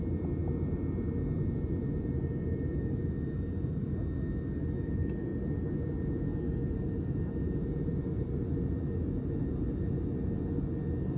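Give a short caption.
Passenger airliner cabin noise: a steady, loud low drone of engines and airflow, with a faint steady whine above it.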